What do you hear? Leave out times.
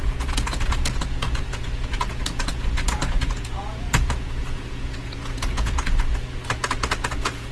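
Typing on a computer keyboard: quick runs of keystrokes with two short pauses, over a steady low hum.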